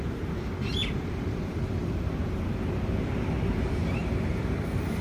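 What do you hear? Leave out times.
Steady low rumble of outdoor background noise that grows slowly louder, with a few short bird chirps and calls scattered through it.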